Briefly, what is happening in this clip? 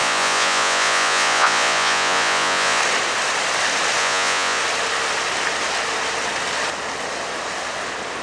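Steady, even outdoor hiss.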